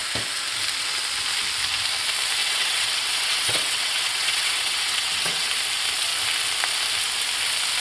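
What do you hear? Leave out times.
Chicken pieces sizzling in hot oil in a nonstick frying pan with sautéed onion and tomato masala. It is a steady frying hiss that grows a little louder, with a few faint knocks against the pan.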